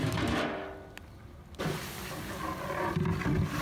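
A large metal pot lid clattering and ringing against the rim of a big cooking pot, then, from about two seconds in, a big pot of beef biryani masala bubbling hard over a wood fire with knocks of a long metal ladle.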